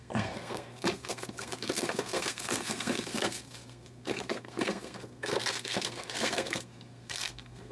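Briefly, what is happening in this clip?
Trading card box packaging being torn open by hand: plastic wrapping and cardboard tearing and crinkling in irregular bursts.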